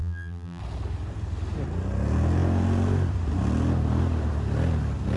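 Quad ATV engine revving as it rides past through shallow water, louder from about two seconds in, with water splashing and spraying from the wheels.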